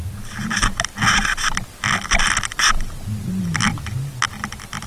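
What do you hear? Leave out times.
Clusters of sharp clicks and scrapes from an underwater camera rig on a fishing line, over a low steady hum.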